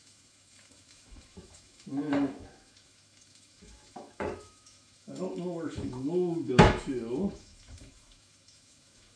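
Ground meat frying in bacon fat in a skillet over a gas flame, a faint steady sizzle. A voice sounds twice in the background, and a sharp knock comes about six and a half seconds in.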